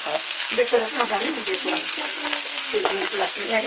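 Chicken sizzling as it fries in a pan, with stirring. A wavering pitched sound rises over it twice: about a second in and again from about three seconds.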